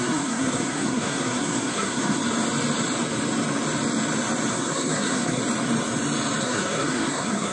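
Brazing torch flame burning with a steady hiss as a crack in the copper compressor discharge line of a split AC outdoor unit is brazed to stop a refrigerant leak.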